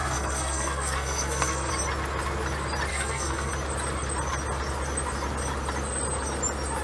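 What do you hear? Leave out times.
Diesel engine of heavy earthmoving machinery running steadily under a low drone, with short high squeaks now and then.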